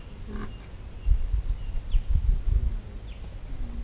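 Low, uneven rumbling gusts from wind buffeting the microphone, loudest through the middle. Short, faint high bird chirps sound a few times over it.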